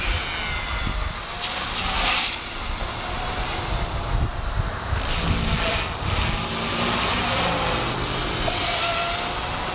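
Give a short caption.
Walkera 4F200 RC helicopter with an upgraded Turbo Ace 352 motor on an 18-tooth pinion, in flight. Its high motor and gear whine wavers up and down in pitch over a steady rushing rotor noise.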